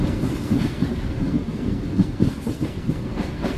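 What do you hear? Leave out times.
Diesel locomotive horn heard from aboard a moving train.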